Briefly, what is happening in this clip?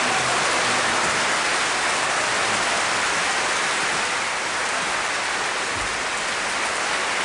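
A concert hall audience applauding.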